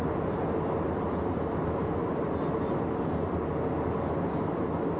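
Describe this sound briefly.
Airliner cabin noise in cruise flight, heard at a window seat: a steady, loud drone of engines and rushing air with a low, even hum under it.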